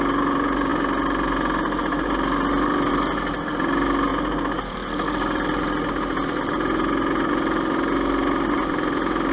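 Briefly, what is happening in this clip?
Dirt bike engine running while riding, heard from on the bike itself, its note rising and falling with the throttle.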